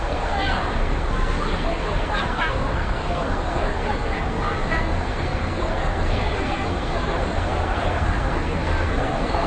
建國假日花市, Taipei City - Walking through the Flower Market
Flower Market, In the Viaduct below, Traffic noise
Taipei City, Taiwan, 27 June 2015, 17:54